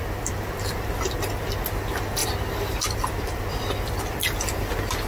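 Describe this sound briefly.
Close-up eating sounds: scattered small clicks and smacks of chewing and of fingers picking at food on plates.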